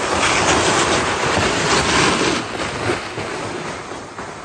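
Footsteps crunching through snow and a loaded pull sled dragging over it, fading as they move away.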